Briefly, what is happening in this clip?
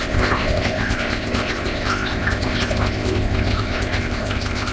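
Kitchen faucet running steadily into a stainless steel stockpot, filling it with water.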